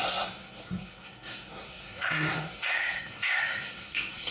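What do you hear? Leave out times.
Pomeranian puppies yipping and barking in short bouts.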